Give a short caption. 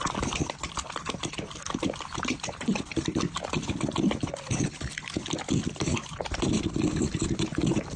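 Dog licking and lapping at close range: a rapid run of wet tongue clicks and smacks against a metal plate.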